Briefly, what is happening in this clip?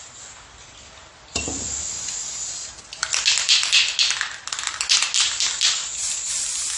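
Aerosol spray-paint can hissing in bursts.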